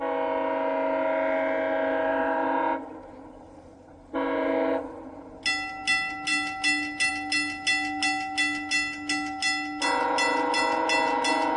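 Approaching commuter train's horn sounding a long blast, then a short one, then another long blast near the end. A bell rings at about three strokes a second from about halfway on.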